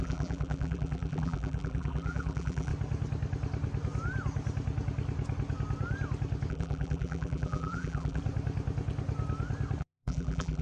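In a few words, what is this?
motor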